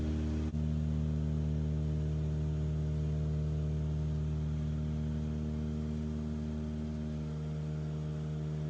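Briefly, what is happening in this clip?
Steady drone of a small twin-engine propeller plane heard from inside the cabin, with a slow rise and fall in places as the engines drift in and out of step.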